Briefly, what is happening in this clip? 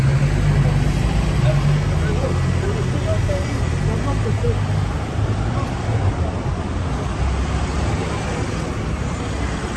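Steady road traffic.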